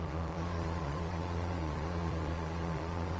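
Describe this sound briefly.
Outdoor unit of a 2019 American Standard Odyssey commercial heat pump running steadily in cooling mode, its compressor and condenser fans making a constant hum with a faint steady high tone over the rush of air.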